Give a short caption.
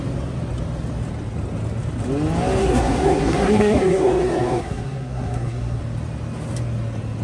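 2022 Can-Am Maverick X3's turbocharged three-cylinder engine with a Yoshimura exhaust, heard from inside the cab while driving, revving up and down again and again.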